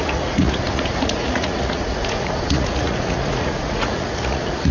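A hand smearing beaten egg over rounds of bakarkhani dough on a wooden board. A dull thud comes about every two seconds, three times, over a steady background hiss.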